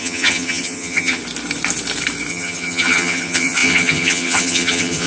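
Dried squid frying in shallow oil in a pot: a steady sizzle with frequent small crackling pops as the pieces are turned with metal tongs.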